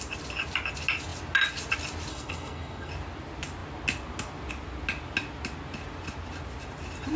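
Stone pestle grinding and knocking in a flat stone mortar (Indonesian ulekan and cobek), crushing chilies and lumps of palm sugar for rujak sauce. Irregular sharp clicks and knocks, a few a second, over a steady low hum.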